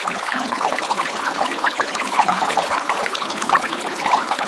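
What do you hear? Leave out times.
Steady running water, trickling and splashing continuously.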